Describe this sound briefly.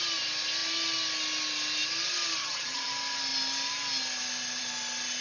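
Wood lathe running with a turning tool cutting the spinning wood: a high scraping hiss over a motor tone that wavers in pitch as the cut bites.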